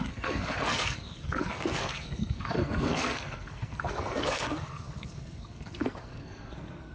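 Water splashing and sloshing in a run of short swishes, several in the first half and one more about four and a half seconds in, then fading to quieter lapping water.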